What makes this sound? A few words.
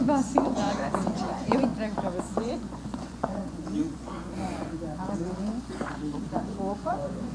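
applause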